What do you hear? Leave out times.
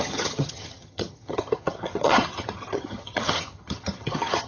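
Plastic wrap crinkling and tearing as a sealed box of trading card packs is unwrapped and opened, with irregular clicks and rustles of the cardboard and packs being handled.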